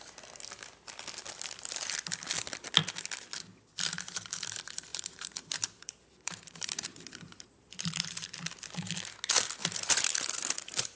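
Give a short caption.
Crinkling, crackling and clicking of small objects or packaging handled close to a microphone, in a dense irregular run with short pauses.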